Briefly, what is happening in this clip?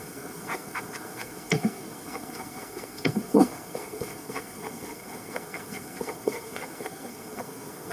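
Ink dauber dabbed and rubbed along the edges of a paper card and against an ink pad: soft scattered taps and scratchy rubbing, with four sharper knocks.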